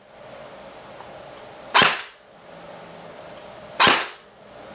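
M4-style airsoft electric gun (AEG) with a Tokyo Marui muzzle velocity reduction adapter, firing single BB shots through a chronograph: two sharp shots about two seconds apart, the first about two seconds in and the second near the end.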